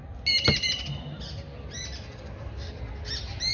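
A bird squawking in short calls: a quick run of three about half a second in, one near two seconds, and two more near the end, over a steady low rumble.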